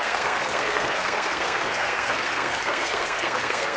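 A class of students applauding, many hands clapping at a steady level.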